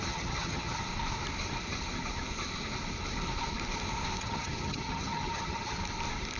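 Steady rushing noise of a moving steam locomotive, heard from a camera mounted on the train with wind buffeting the microphone. A few sharp ticks are scattered through it.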